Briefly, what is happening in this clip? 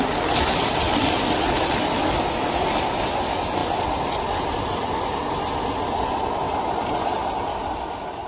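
HB-R1002 Bronco 1/10-scale RC crawler driving over dry fallen leaves: its electric motor and gears whine while the tyres crunch through the leaves.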